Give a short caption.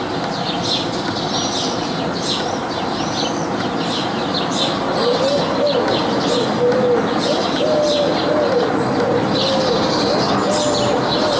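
Small birds chirping over and over over a steady background noise.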